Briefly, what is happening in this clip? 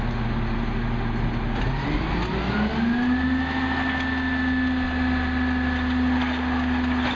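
Peterbilt 320 garbage truck's engine idling.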